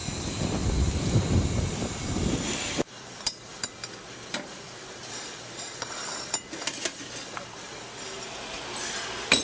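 Wind rumbling on the microphone while riding a bicycle. About three seconds in it stops abruptly, giving way to scattered clinks of metal serving tongs and utensils against stainless steel buffet pans. Near the end comes a quick run of clinks as a plate with a glass on it is set down.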